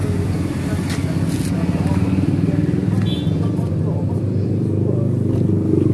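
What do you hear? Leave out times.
Indistinct talking with a steady low engine drone underneath.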